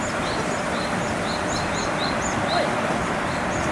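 A small songbird chirping: a quick run of short, high, arched notes, three or four a second, over a steady outdoor hiss.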